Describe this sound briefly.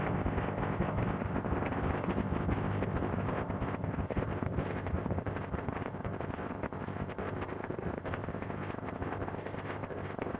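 Mumbai suburban electric train running at speed, its steady rumble of wheels on rails mixed with wind rushing over the microphone.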